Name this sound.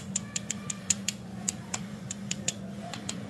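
candy handling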